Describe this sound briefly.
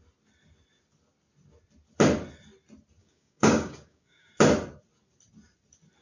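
A hand screwdriver worked in short twists on the stiff mounting screw of a plastic old-work electrical box set in drywall, giving seven sharp knocks at irregular intervals, with little else between them.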